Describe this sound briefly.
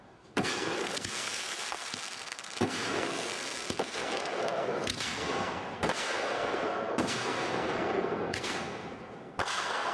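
Aerial fireworks bursting overhead.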